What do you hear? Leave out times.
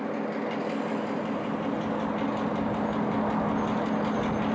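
Victorian Railways T class diesel-electric locomotive moving slowly, its diesel engine running with a steady, even drone as it comes close and passes beneath.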